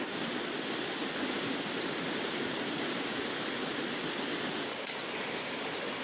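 Steady outdoor background hiss over a field, with no distinct source, and a single sharp click about four and a half seconds in.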